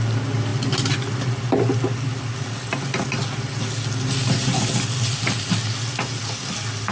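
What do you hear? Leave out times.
Eggplant and bean seeds frying with a steady sizzle in a wok while a wooden spatula stirs them, knocking and scraping against the pan at irregular moments.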